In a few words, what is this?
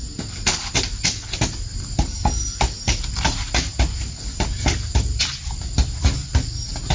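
knocking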